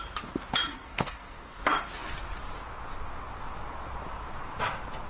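A few knife chops on a wooden cutting board in the first two seconds, then a steady loud rushing noise of the stove's fire burning high under the wok.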